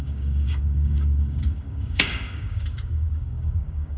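A single sharp metallic clink about two seconds in, with a brief ringing tail: a hand tool knocking against engine metal. A few lighter taps come before and after it, over a steady low hum.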